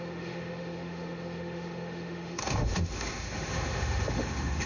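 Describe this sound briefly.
A steady low hum.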